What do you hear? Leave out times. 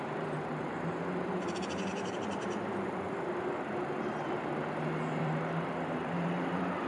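Steady hum of distant city traffic.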